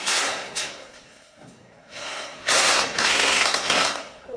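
Airsoft gun firing in rapid full-auto bursts, several in a row, the longest about a second and a half in the middle.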